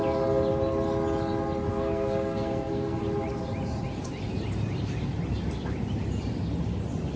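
A horn sounding one long steady chord of several notes, fading out about three and a half seconds in, over steady outdoor background noise.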